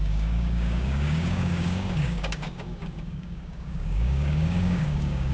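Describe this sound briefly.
Rock-crawling Jeep's engine pulling under load as it climbs over rocks.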